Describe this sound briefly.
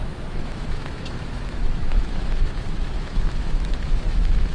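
Heavy rain falling steadily, an even hiss.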